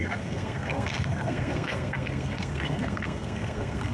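Indistinct voices of people talking, over a low steady hum.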